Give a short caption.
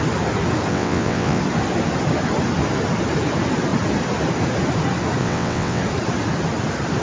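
Steady, even rushing noise with no separate events.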